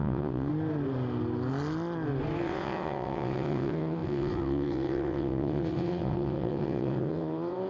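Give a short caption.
Several side-by-side buggies racing on ice. Their engines overlap, repeatedly revving up and falling back as the drivers slide through the corners.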